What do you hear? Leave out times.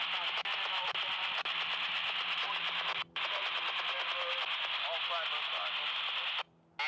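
Railroad radio traffic over a scanner.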